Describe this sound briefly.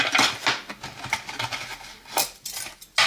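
Small metal lock pins and a euro cylinder's plug clinking and rattling as the key pins are worked out of the plug.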